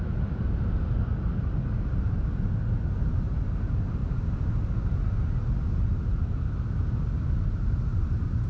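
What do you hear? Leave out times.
Wind buffeting a GoPro action camera's microphone: a steady, uneven low rumble with a fainter hiss above it.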